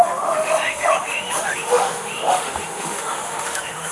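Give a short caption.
A dog barking several times, with indistinct voices in the background.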